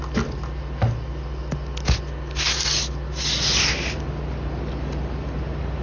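Handling noise from a phone being held and moved: a few light clicks and rustles, then two short hissy rustles about two and a half and three and a half seconds in, over a steady low hum.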